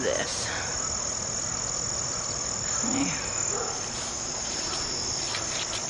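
Insects trilling in a steady, high-pitched chorus that runs on without a break.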